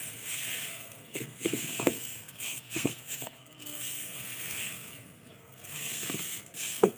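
Dry, papery garlic skins rustling and crackling as a hand sweeps and scoops them across a table into a plastic container, in several bursts with a few sharper snaps.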